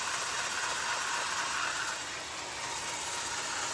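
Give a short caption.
Homemade band sawmill cutting through a large mahogany log: a steady, loud machine and blade noise.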